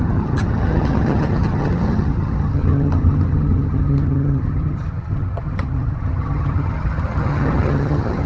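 Steady low engine rumble of nearby road traffic, with a few light clicks.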